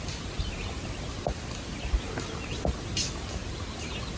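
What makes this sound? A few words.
silence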